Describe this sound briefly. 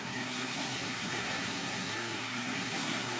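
Diesel engines of a motor grader and Sakai road rollers running steadily as they work, their pitch drifting a little up and down.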